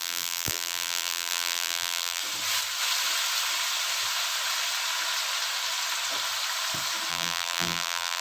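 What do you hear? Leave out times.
Cubed eggplant and tempe sizzling steadily in hot oil in a wok while a wooden spatula stirs them, knocking against the pan a few times.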